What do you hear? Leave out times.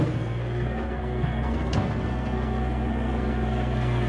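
Yanmar B37 mini excavator's diesel engine running steadily, its note changing as the hydraulics take load, while the grading bucket scoops and scrapes through dead leaves and dirt. Several sharp clanks and knocks come from the bucket and linkage.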